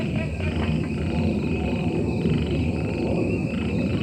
江山樂活, 埔里鎮桃米里 - frog and Aircraft
All kinds of frog sounds, Aircraft flying through
Zoom H2n MS+XY
Puli Township, 華龍巷164號, 19 April